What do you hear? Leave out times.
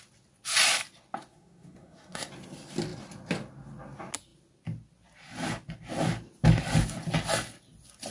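Crumbly cheese-and-flour dough being worked in a plastic bowl.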